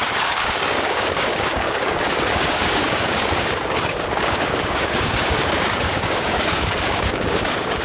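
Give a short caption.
Strong wind buffeting the microphone on a ferry's open deck, over the rush of the ship's bow wave and spray through a rough, whitecapped sea. A loud, steady, crackling noise.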